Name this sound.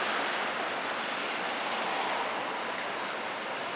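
waves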